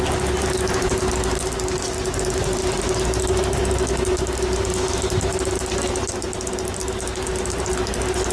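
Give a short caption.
HŽ 7121-series diesel railcar standing at the platform with its engine running, a steady hum.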